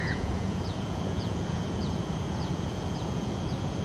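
Steady low outdoor background noise with a small bird's short falling chirps repeating about twice a second.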